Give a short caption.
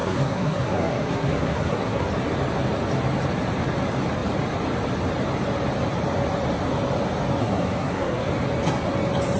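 Y1610 CO2 laser fabric-cutting machine running while it cuts, a steady rushing machine noise with a constant mid-pitched tone through it.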